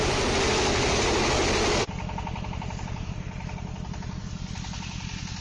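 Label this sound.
combine harvester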